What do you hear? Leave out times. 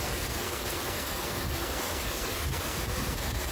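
Heavy rain falling steadily, a dense even hiss, with an uneven low rumble of wind buffeting the microphone now and then.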